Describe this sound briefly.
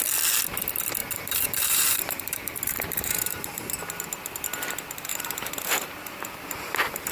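Fishing rod and reel handled while a big fish is played: bursts of scraping and rapid clicking, with quieter stretches between them.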